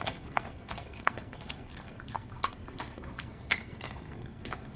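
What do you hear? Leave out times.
A dog eating raw meat from a bowl.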